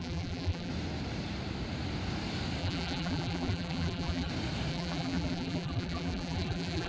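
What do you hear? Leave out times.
Ocean surf breaking and washing over rocks as a steady, rumbling wash.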